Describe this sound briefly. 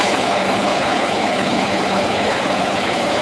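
Steady background hiss with a faint hum and no distinct event; the nail polish brush strokes are not heard.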